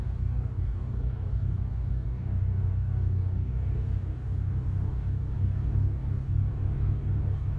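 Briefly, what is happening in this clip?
UTV engine and drivetrain running steadily while under way, a low, even drone heard from inside the vehicle's enclosed cab.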